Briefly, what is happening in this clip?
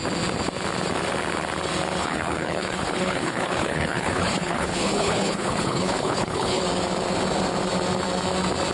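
DJI Phantom quadcopter's motors and propellers buzzing steadily, heard from the camera mounted on it, the pitch shifting as it manoeuvres.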